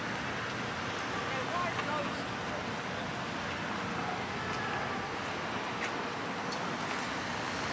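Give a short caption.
Steady city street traffic noise: cars running and passing on a busy road, a constant din.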